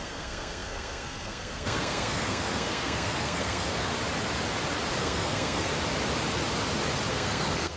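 Waterfall: a steady rush of falling water, louder from about one and a half seconds in until shortly before the end.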